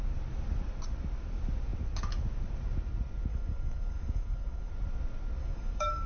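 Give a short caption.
A metal measuring spoon clinks against a glass mixing bowl: a couple of faint taps early on.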